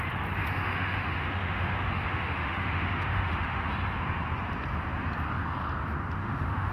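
Steady roar of distant road traffic, an even hiss with a low hum underneath.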